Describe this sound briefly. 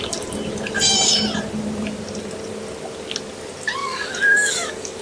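Young kittens, about two and a half weeks old, mewing.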